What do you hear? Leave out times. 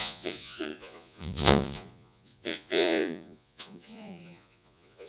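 A girl coughing a couple of times.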